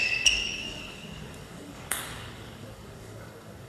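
Table tennis ball bouncing: two ringing pings in quick succession near the start, then a single sharper click about two seconds later.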